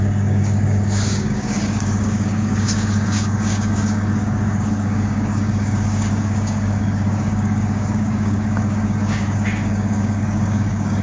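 Steady low mechanical hum with a few faint ticks.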